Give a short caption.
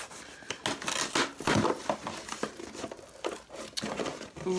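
A cardboard box and its packaging being opened and unpacked by hand: irregular crinkling, tearing and sharp crackling clicks.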